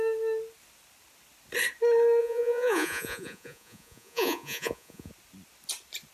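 A woman's pretend crying: a wail held on one steady pitch, breaking off under half a second in, then held again and dropping away at its end. About four seconds in, a baby answers with a short whimpering cry that falls steeply in pitch.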